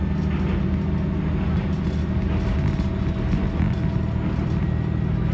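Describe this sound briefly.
Inside a diesel railcar running along: a steady engine drone with wheel and rail noise.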